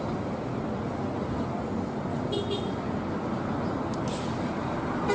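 Intercity buses and traffic passing on a road, a steady engine and tyre noise. Near the end a bus horn gives a loud, steady blast.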